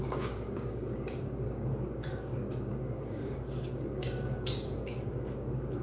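Eating sounds: a handful of short smacks and clicks from chewing and from fingers picking food off a plate, over a steady low hum.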